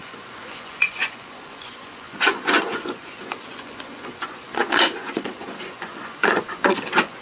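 Hard plastic Playmobil parts clicking and knocking together as a toy building is handled and a piece is fitted. There are scattered clicks throughout and a sharper knock about four and a half seconds in.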